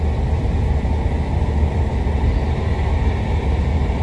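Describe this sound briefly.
Car engine idling steadily, a low rumble heard from inside the cabin with the driver's window open.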